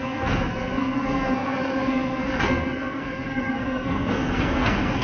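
Open-top hopper wagons of a freight train rolling past with a steady rumble and a humming tone underneath. A few sharp clacks come irregularly as the wheels run over the rail joints.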